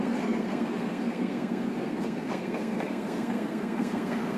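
Rajdhani Express passenger coaches rolling past along the platform: a steady, loud rumble of wheels on rail, with a few light clicks from the rail joints.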